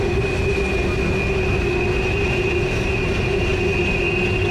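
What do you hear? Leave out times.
Coal hopper cars rolling past on a tight curve, their wheels squealing in a steady high-pitched tone with a lower steady tone beneath it, over a continuous rumble of wheels on the rails. The squeal is flange squeal from the wheels grinding against the rail through the curve.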